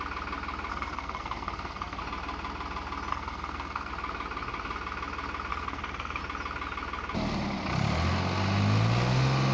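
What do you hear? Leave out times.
New Holland TT55 tractor's diesel engine running steadily at idle.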